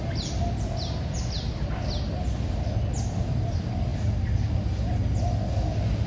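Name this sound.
bird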